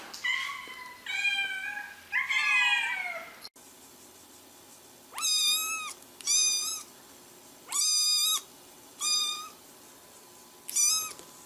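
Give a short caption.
Domestic cats meowing. First several overlapping meows of different pitches.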